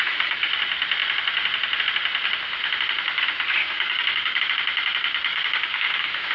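Schacht Sidekick spinning wheel running while yarn is chain-plied, the flyer and bobbin turning with a rapid, even clicking of about eight ticks a second that grows louder and softer in spells.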